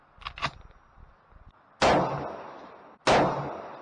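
M1A semi-automatic rifle firing 7.62x51 / .308 ammunition: two shots just over a second apart, each ringing out and dying away over about a second.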